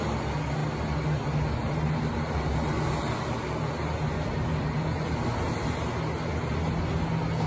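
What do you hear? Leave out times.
KiHa 261 series diesel multiple unit pulling out and rolling past.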